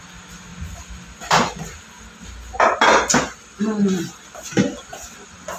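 Tableware clinking: a metal ladle and a drinking glass knocking against a stainless-steel serving bowl. One sharp clink comes about a second in, a louder cluster of clinks follows a second and a half later, then lighter knocks.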